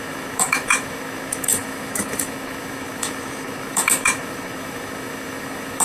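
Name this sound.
keyboard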